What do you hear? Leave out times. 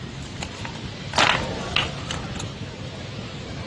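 Rotating-head stapler snapping shut as it staples through the fold of a booklet.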